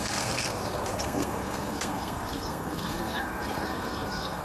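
Outdoor ambience of small birds chirping in short, high notes, with one sharp click about two seconds in.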